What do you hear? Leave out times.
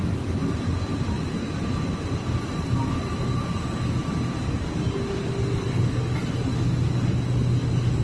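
Needle-punched nonwoven fabric production line running.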